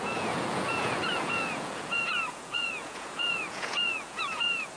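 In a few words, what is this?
birds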